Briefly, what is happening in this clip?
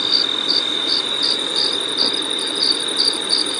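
Insects chirping, starting suddenly.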